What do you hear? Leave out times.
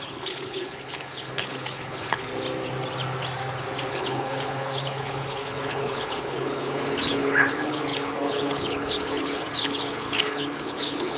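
Scuffing footsteps of sandals and a small dog's paws on a gravel road, with birds calling in the background.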